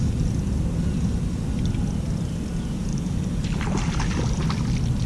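Kayak on calm water: a steady low rumble on the camera's microphone, with a few faint clicks and taps about three and a half seconds in.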